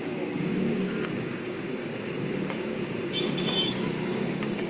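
Road traffic with a motor vehicle engine running steadily close by, with a brief high squeak about three and a half seconds in.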